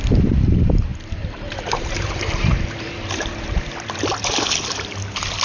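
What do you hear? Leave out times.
Wind buffeting the microphone in low gusts while a hooked fish is reeled in.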